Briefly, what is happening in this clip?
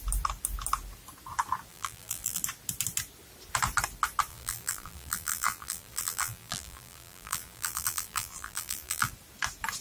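Fingernails tapping on the plastic shell of a computer mouse in quick, irregular runs of sharp clicks.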